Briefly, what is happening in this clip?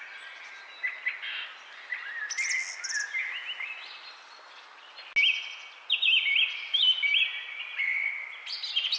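Several birds chirping and singing in short, overlapping whistled phrases over a faint steady hiss, going on throughout.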